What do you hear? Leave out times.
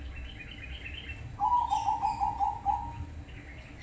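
Bangkok-line zebra dove (perkutut) cooing.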